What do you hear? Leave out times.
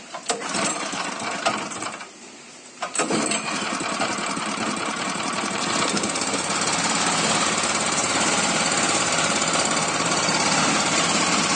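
Small four-stroke petrol engine of a KisanKraft power sprayer being started.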